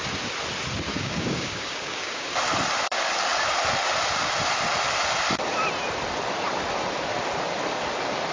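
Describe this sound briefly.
Steady rushing outdoor noise that jumps abruptly in level and character several times, with faint voices now and then.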